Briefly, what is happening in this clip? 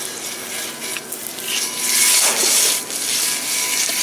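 Common hippopotamuses moving in wet mud right at the camera.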